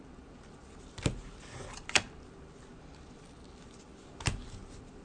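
Glossy trading cards handled by gloved hands: three short sharp snaps as cards are flicked off the front of the stack, the first two about a second apart with a soft sliding hiss between them, the third a couple of seconds later.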